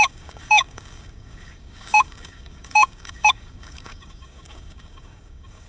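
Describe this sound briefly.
Metal detector giving five short, loud beeps over a buried target.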